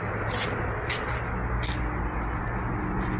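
Footsteps crunching on dry, parched grass, a few crisp scrapes about half a second in and again past the middle, over a steady low hum of distant traffic.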